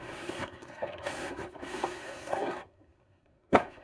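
Cardboard box and plastic packing tray rubbing and scraping against each other as the tray is slid out, uneven and lasting about three seconds. After a short pause there is one sharp knock near the end.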